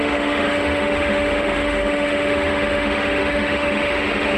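Steady electrical hum with a few fixed tones and a low rumble inside the passenger cabin of an LVS-86 tram, from the tram's onboard equipment, with no rail clatter.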